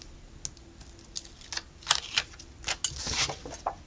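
Sticker paper and metal tweezers handled on a desk: a scatter of light irregular clicks and taps, with a short paper rustle a little after three seconds in.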